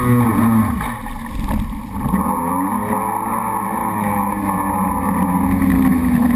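Jet ski engine running at speed, its pitch rising and falling a few times as the rider throttles through turns, then holding steadier near the end, with water spray and wind rushing over the handlebar-mounted microphone.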